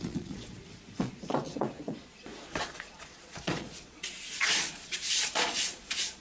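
A part set down on a wooden workbench with a sharp knock, followed by a few knocks as a plastic dustpan and hand brush are picked up. From about four seconds in, the hand brush sweeps small bits across the bench into the dustpan in quick, hissing strokes.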